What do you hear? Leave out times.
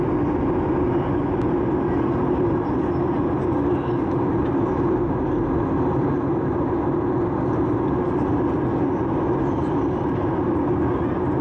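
Steady cabin noise of an airliner in flight: engine and airflow noise heard from inside the cabin.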